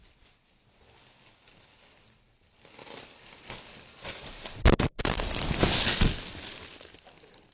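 Plastic packaging and a cardboard shipping box crinkling and rustling as they are handled. It is faint at first, grows loud past the halfway mark with a sharp knock, then fades.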